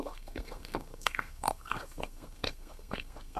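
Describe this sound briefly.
Close-up bites into and chewing of a crisp croissant waffle (croffle) topped with whipped cream and chocolate: crackly chewing, broken by a handful of louder crunches.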